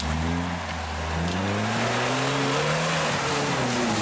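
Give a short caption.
Off-road 4x4 engine revving hard, its pitch climbing, dropping back and climbing again, as the vehicle churns through deep mud with a growing rush of spinning tyres and splashing mud and water.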